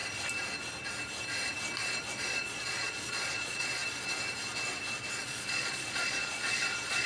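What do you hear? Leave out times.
Pro-Cut on-car brake lathe turning a 1998 Jeep Cherokee's brake rotor.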